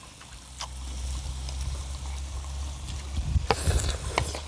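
Seafood and meat sizzling on a tabletop grill pan over a low steady rumble, with a few clicks and a louder crackling burst about three and a half seconds in as chopsticks work the food.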